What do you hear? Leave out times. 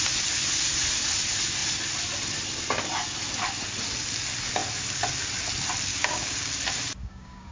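Food stir-frying in a pan over a gas burner.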